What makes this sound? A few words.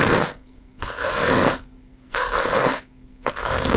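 book cover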